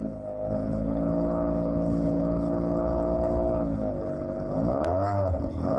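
Rally car engine running at steady raised revs, then revved up and down several times from about four seconds in, with one sharp crack about five seconds in.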